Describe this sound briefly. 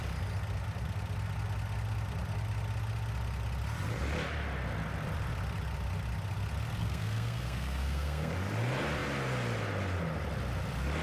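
A 1955 Chevrolet 3100 pickup's rebuilt 235 cubic-inch inline six idling steadily.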